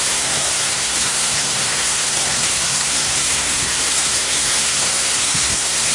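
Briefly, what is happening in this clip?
Steady rushing hiss of water still falling and running beneath the ice of a partly frozen waterfall.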